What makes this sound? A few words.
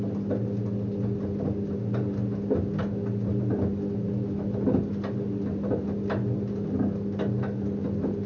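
washing machine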